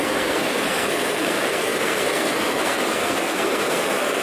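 Shallow river rapids rushing steadily over rocks, a constant even wash of flowing water.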